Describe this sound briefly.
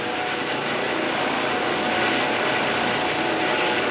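Helicopter engine and rotor running steadily, a continuous rushing with a steady whine.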